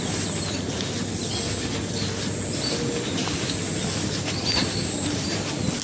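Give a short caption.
Outdoor ambience.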